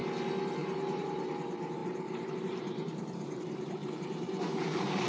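Boat engine running with a steady drone, and a rush of water noise swelling about four and a half seconds in.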